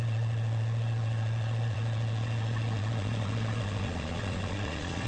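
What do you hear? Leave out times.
Truck engine running steadily as the truck drives, heard from inside the cab.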